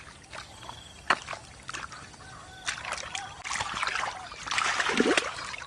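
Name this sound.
hands in mud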